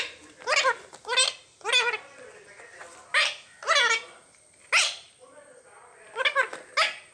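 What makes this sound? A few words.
parakeet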